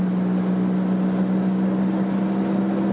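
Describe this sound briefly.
Car engine and road noise from inside a moving car at cruising speed.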